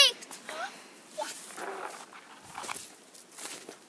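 A girl's short high-pitched squeal, falling in pitch, right at the start, then quieter rustling with a few brief faint high vocal sounds.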